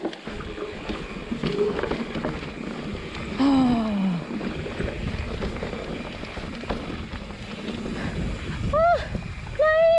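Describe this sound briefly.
Mountain bike rolling over a wet dirt trail, with a steady low rumble of tyres and wind on the camera microphone.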